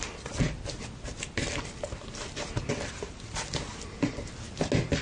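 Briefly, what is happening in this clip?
Hands kneading soft, sticky yeast dough in a plastic bowl: irregular squelches and slaps, with a few sharper knocks of the bowl.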